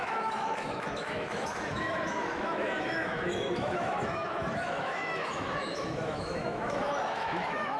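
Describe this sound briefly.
Basketball game sound in a gym: a ball bouncing on the hardwood court amid steady crowd chatter, with scattered short knocks.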